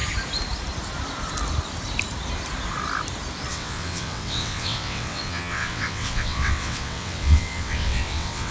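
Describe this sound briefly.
Ducks giving short, soft calls at the water's edge, with low gusts of wind rumbling on the microphone.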